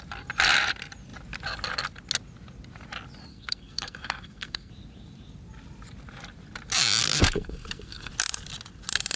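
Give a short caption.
Small plastic and metal toy fire truck parts being handled: ladders clicked into place and turned.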